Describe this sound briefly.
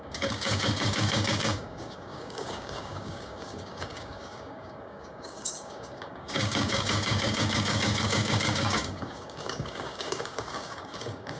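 Juki industrial sewing machine stitching canvas binding onto a bag seam, running in six short bursts of rapid, even stitching with pauses between them while the bag is turned along the seam.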